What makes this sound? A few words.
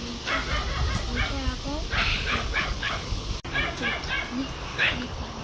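dog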